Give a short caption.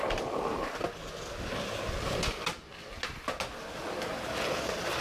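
Skateboard wheels rolling over concrete pavement: a steady rumble with sharp clacks now and then.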